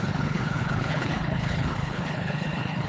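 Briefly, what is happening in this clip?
Hero Splendor motorcycle's single-cylinder four-stroke engine running steadily while the bike rolls along pulling a homemade cargo trolley.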